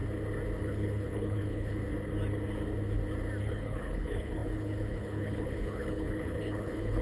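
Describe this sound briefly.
Inflatable motorboat's engine running steadily underway, with water rushing and splashing against the hull.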